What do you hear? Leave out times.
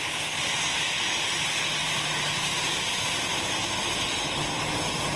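Twin jet engines of an Airbus A320-family airliner running at low taxi power close by: a steady roar with a high whine.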